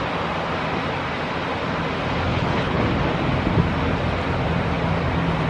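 Steady outdoor background noise: an even hiss over a low rumble, unchanging throughout, of the kind made by wind, light rain and distant traffic together.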